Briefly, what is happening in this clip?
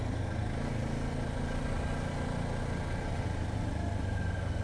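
2024 Kawasaki Ninja 500's parallel-twin engine running steadily at low road speed.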